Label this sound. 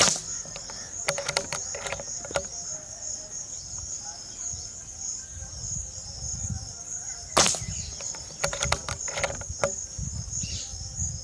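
air rifle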